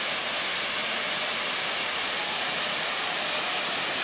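Waterfall running: a steady, even rush of falling water.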